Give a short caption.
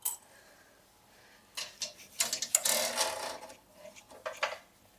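Flexible metal conduit of a solenoid cable rattling and clinking as it is handled and worked into place against a dental air compressor, in irregular bursts with quiet gaps.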